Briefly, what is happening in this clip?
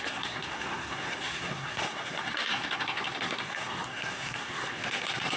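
Plastic food-prep gloves and a fruit pouch crinkling as pineapple tidbits are squeezed out of the pouch into a bowl, in two spells of rapid crackles.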